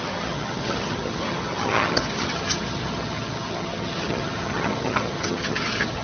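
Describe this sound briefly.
Water boiling in a kadhai on a gas stove as handfuls of spinach leaves are dropped in, with a few soft rustles and light taps. A steady low hum runs underneath.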